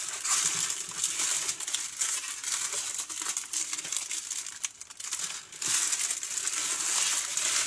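Small plastic bags of diamond painting drills crinkling as they are handled and laid out on a table, with many small clicks, easing off briefly about five seconds in.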